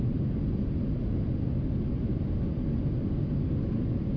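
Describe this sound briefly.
Steady low rumble inside a jet airliner's cabin on its approach to landing: engine and airflow noise, even throughout.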